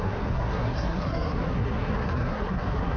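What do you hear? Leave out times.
Harbour waterfront ambience: a steady wash of water and wind noise.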